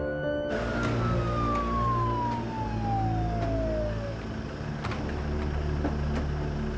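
Ambulance siren winding down in one long falling tone and dying out as the vehicle pulls up, over the steady rumble of its engine running; a couple of sharp clicks follow a few seconds later.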